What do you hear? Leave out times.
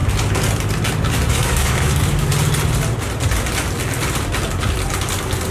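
Plastic bubble wrap and a thin plastic bag crinkling and rustling as they are handled and pulled off a camera body.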